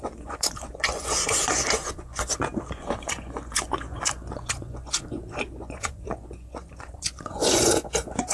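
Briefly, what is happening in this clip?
A person eating oyster soup with rice close to the microphone: steady wet chewing and lip-smacking clicks, with a few louder sips from the spoon.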